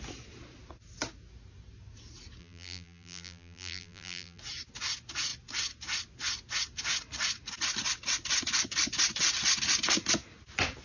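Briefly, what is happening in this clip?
Palette knife scraping and smearing thick paint on a palette, faint: scattered scrapes and taps.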